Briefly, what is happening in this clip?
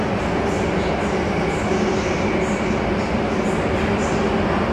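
Alstom Metropolis C830C metro train running through a tunnel, heard from inside the car: a steady rumble and hiss with a low hum running under it.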